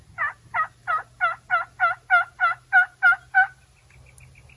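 Turkey yelping: a series of about eleven evenly spaced notes, roughly three a second, growing louder toward the end.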